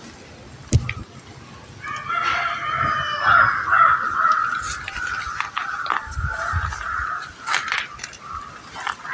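A rooster crows once, a long call starting about two seconds in, with fainter bird calls after it and a few sharp clicks.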